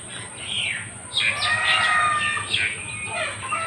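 Birds chirping and calling, with a louder run of overlapping calls starting about one and a half seconds in.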